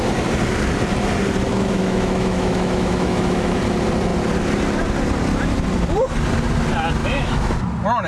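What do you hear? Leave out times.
V8 muscle-car engines running at low speed side by side, a steady exhaust drone whose pitch shifts as they change speed.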